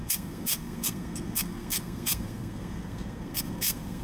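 Aerosol can of clear Flex Seal rubber sealant spraying from close up in short quick bursts: about eight brief hisses, six in the first two and a half seconds, then two close together near the end.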